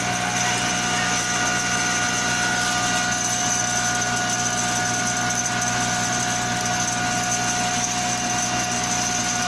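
Motor-driven grain mill of the kind used for husking paddy, running steadily: a constant machine hum under a fixed high whine, with no change in speed.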